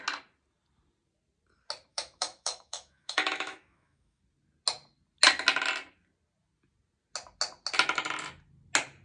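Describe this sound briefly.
Small plastic hammers tapping the plastic ice blocks of a penguin ice-breaking board game, in quick runs of sharp clicks. A few longer rattles come between the runs of taps.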